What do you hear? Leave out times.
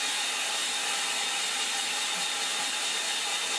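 Handheld hair dryer blowing steadily, drying wet watercolour paint on paper: an even rush of air with a faint steady whine.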